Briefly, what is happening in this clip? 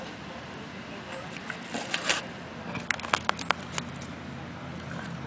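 Sulcata tortoise biting and crunching a corn cob.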